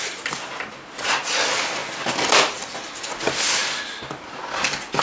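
Hands sliding and rubbing over a large cardboard shipping box as it is handled, with a sharp knock on the box about two and a half seconds in and a lighter one near the end.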